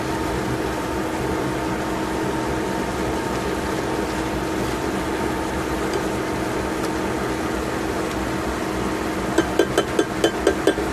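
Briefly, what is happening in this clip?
Chicken frying in a stainless steel pan with a steady sizzle.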